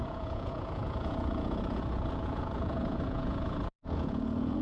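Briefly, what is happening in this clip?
Enduro motorcycle engines blipping and revving in repeated bursts over a steady running rumble as the bikes are worked over rock.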